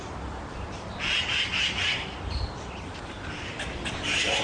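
A bird mobbing a cat with harsh, rapid scolding chatter, a quick series of rasping notes. It comes in two bouts, about a second in and again near the end.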